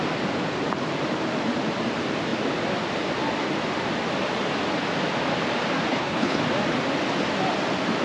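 Steady rush of a rocky mountain brook running over boulders and small cascades.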